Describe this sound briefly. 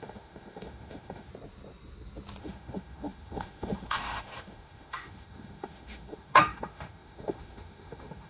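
Scattered knocks, scrapes and rustling of camp cooking gear being handled, as a frying pan is set on a portable gas stove and a knife works on a case.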